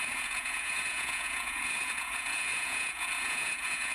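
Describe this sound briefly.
Champ kart's small engine running steadily at low speed, heard close up from an onboard camera mounted on the kart, as it rolls off the dirt track through the pits.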